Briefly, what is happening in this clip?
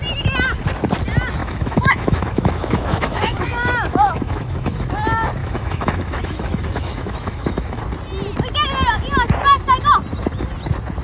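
Children shouting and calling to each other during a youth football match, with the crunch of running feet and ball strikes on the gravel pitch.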